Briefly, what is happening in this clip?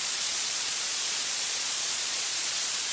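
Blue noise.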